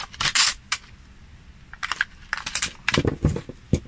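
Washi tape being pulled off its roll and handled against card and a plastic pocket: a few short rasping rips in the first second, more rustling and tapping in the second half, and a sharp click near the end.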